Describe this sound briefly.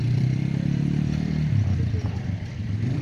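Polaris 330 cc quad bike engine revving up and down as the rider drives it round a course, its note rising and falling repeatedly.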